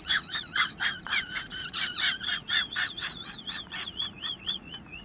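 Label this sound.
whistling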